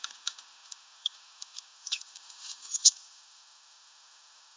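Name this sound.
clicks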